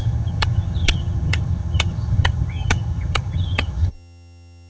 patting rock
Large boulder getting pet: Shallow and fast pats at a constant rhythm. Can be used as foley for slaps and pats to walls or other soild stone structures. Recorded with a zoom H6 recorder/ microphone on stereo. Recorded in South Africa Centurion Southdowns estate. This was recorded for my college sound assignment. Many of my sounds involve nature.
hit, pat, rocks, smack, slap, OWI, wall, hand, impact